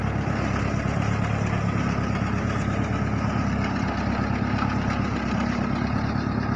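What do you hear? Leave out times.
Heavy machine engine idling steadily, a constant low engine note that does not rev.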